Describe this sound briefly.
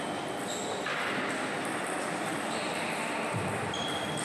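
Table tennis ball knocks echoing in a large sports hall.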